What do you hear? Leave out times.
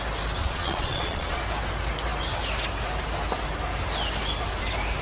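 Steady rain hissing with birds calling over it.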